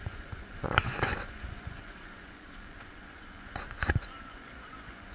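Motorboat under way with a steady motor drone, and water slapping and splashing against the hull in several short bursts, the loudest about half a second in and again around three and a half seconds in.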